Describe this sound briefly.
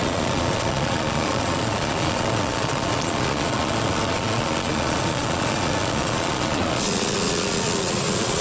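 Wood-Mizer LT70 bandsaw sawmill running under its diesel engine, the band blade sawing boards off a hardwood cant with a steady, loud hiss over the engine drone. The hiss thins briefly a few times.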